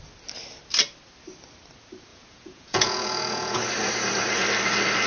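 KitchenAid tilt-head stand mixer: two sharp clicks in the first second as its head is lowered into place over the bowl, then about three seconds in the motor starts and runs steadily with a whine, the paddle beginning to mix water, yeast and flour.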